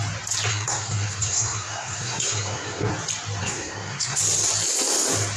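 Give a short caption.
Instant noodles being slurped and chewed.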